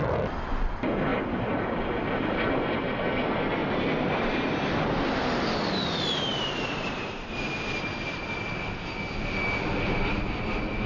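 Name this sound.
jet aircraft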